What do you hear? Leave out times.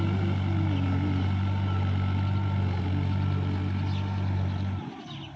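Case IH JX55 tractor's diesel engine running steadily under load while its rotary tiller churns mud and water in a flooded paddy field.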